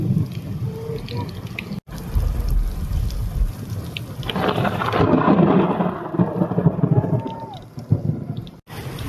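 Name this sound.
floodwater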